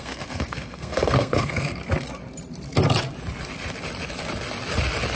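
Plastic shipping mailer being handled and opened: rustling and crinkling, with louder crackles about a second in and again about two and a half seconds in.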